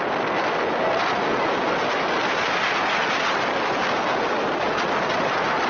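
Steady rush of wind on the microphone mixed with the running noise of a B&M hypercoaster train on its steel track, heard from the front seat at speed.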